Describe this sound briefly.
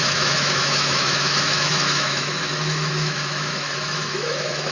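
Countertop blender with a glass jar running continuously, grinding pecans in a little milk.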